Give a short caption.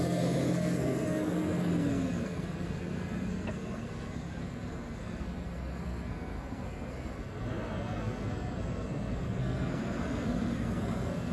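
Cars and heavy diesel trucks passing on a busy road.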